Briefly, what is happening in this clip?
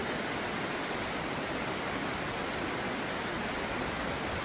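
Stream water rushing over a low concrete weir: a steady, even rush of falling water.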